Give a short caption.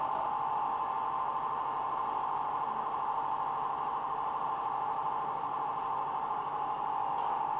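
Mobile foam-concrete mixing and pumping unit running with a steady mechanical hum.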